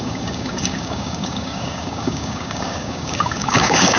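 Steady wind rumble on the microphone, then near the end a hooked catfish thrashing and splashing at the surface beside the kayak as it is hand-lined in.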